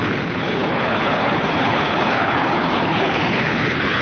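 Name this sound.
jet aircraft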